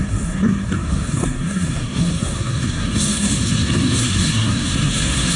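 Narrow-gauge steam locomotive hauling a passenger train past, its running a steady rumble with steam hissing from the cylinders. A run of short hissing puffs comes in the second half, and a few sharp clicks sound, the loudest a little under a second in.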